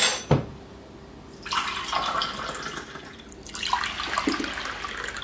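A spoon clinks sharply against the metal bowl a few times at the start. Then warm water runs into a measuring cup in two pours of about two seconds each.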